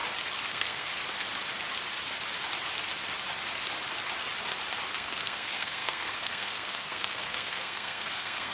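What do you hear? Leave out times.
Steady rain falling on leaves and grass.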